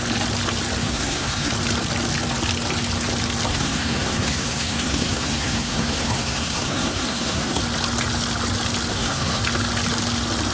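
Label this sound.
pond water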